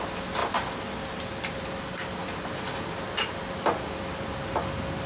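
A handful of small, irregular metallic clicks and taps from a mountain bike's V-brake parts being handled and taken off, the sharpest a little over one and a half seconds in, over a faint steady hum.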